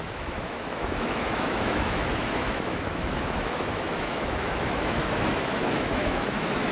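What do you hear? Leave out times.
Heavy surf breaking and washing over a rocky shore under a strong wind that buffets the microphone; the noise swells and eases with the waves.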